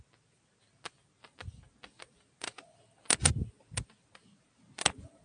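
A whiteboard being wiped clean by hand: scattered soft knocks and clicks of the eraser against the board, the loudest a few close together about three seconds in and one near the end.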